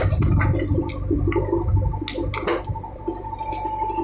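JCB 3DX backhoe loader's diesel engine running while its backhoe bucket digs into a pile of soil and stones, with crunching and scraping in the first second or so. The engine then runs quieter as the loaded arm lifts away.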